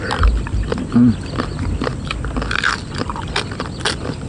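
Close-up crunching and chewing of crispy roast pig (lechon) skin and meat: an irregular run of sharp crackles as it is bitten and chewed.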